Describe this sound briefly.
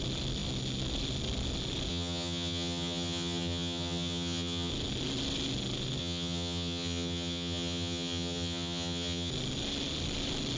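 DJI F450 quadcopter's electric motors and propellers, heard from a camera mounted on the frame.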